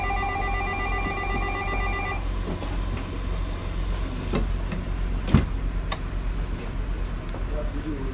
Houilles, France - Train in Houilles station
The train in the Houilles station, going to Paris Saint-Lazare.